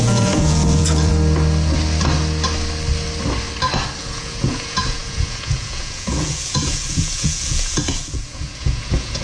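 Vegetables sautéing in hot oil in a stainless steel pot, sizzling, while a slotted metal spatula stirs them, scraping and knocking against the pot many times.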